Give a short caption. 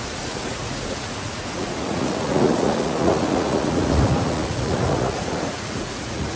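Steady background hiss with a few louder low rumbling swells, like rain or rumble on an open microphone.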